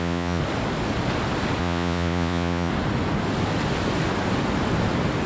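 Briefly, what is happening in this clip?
Ocean surf washing onto a beach, a steady rushing that swells gently a couple of times and eases again.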